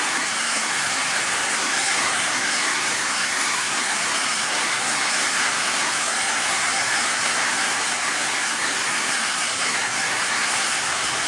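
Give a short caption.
Heavy tropical rain pouring steadily onto tree leaves and a puddled dirt yard: a loud, even hiss.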